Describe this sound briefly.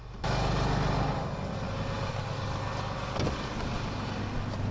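A few sharp clicks, among them a wall light switch being flicked.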